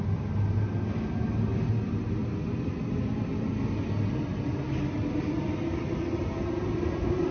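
Sydney Trains electric double-deck passenger train moving along an underground station platform: a steady rumble of wheels and motors, with a motor whine rising in pitch near the end as it gathers speed.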